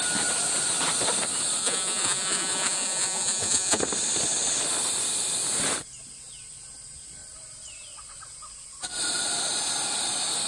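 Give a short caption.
Steady, loud chorus of insects, with a few sharp clicks scattered through it.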